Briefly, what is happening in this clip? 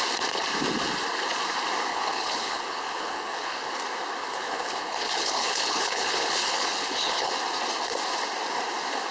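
Leaves and brush rustling and crackling as someone pushes through dense undergrowth, leaves brushing the camera.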